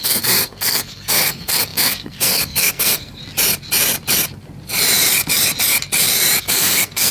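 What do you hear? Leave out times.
Aerosol can of matte sealer (clear acrylic varnish) sprayed in many short hissing bursts.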